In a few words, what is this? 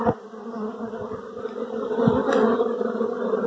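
honeybee swarm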